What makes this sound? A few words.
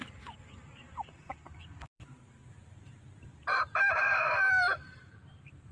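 rooster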